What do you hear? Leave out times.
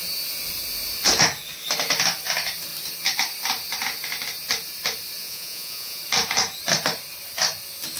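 Toy RC coaxial helicopter's small electric motors and twin rotors running in a steady high whine, the pitch dipping and rising now and then with the throttle.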